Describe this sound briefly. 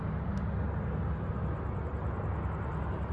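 Gas mini bike's small engine running at a steady speed while riding, under a steady hiss of wind and road noise.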